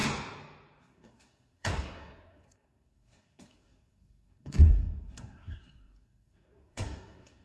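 Four loud, sudden bangs, each echoing away over about a second. The loudest, near the middle, has a heavy low thud.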